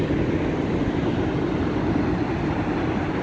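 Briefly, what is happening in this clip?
Ocean surf breaking on a sandy beach, a steady rush of waves, with wind buffeting the microphone.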